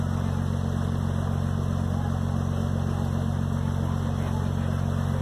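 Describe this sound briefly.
Tall ship's engine running steadily under power, a low even drone.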